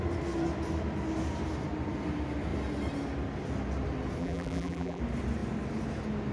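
MTR Island Line M-Train heard from inside the car, running into a station platform: a steady rumble of wheels on rail with a faint motor whine that falls gently in pitch as the train slows.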